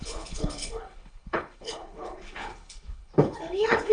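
A dog giving a few short barks and whines, with light clicks and knocks.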